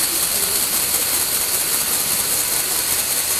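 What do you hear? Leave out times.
Lego Technic electric motors and gear trains driving a tracked chassis, a steady mechanical whirr with a gritty, ratchet-like hiss.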